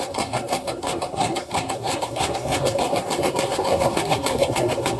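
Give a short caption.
Donkey-driven gear toka (fodder chaff cutter) running, its gearing clattering with a fast, even ticking that keeps up steadily.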